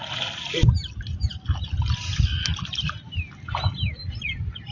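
Small birds chirping repeatedly in short rising and falling calls, over a low irregular rumble of wind on the microphone.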